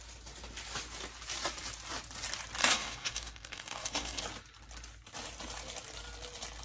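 Thin clear plastic garment bags crinkling and rustling as they are handled and pulled open, in irregular crackles, the loudest about two and a half seconds in.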